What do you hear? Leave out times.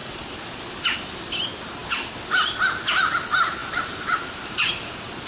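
Woodland ambience: insects trilling steadily, with birds chirping throughout and a crow cawing in three short bouts. Small clicks and rustles of cord being wrapped and knotted around the logs come now and then.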